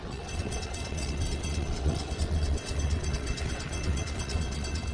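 Florida East Coast Railway freight train rolling past: a heavy, steady low rumble with rapid clicking of wheels on the rails and a faint, steady high whine.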